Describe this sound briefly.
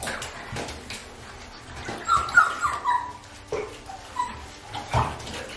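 Young puppies giving short, high whimpers and whines while being shampooed in a bathtub.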